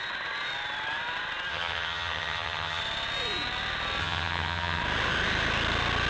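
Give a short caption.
Radio-controlled scale helicopter's motor and rotor heard from an onboard camera, spooling up on the ground with a whine that rises steadily in pitch.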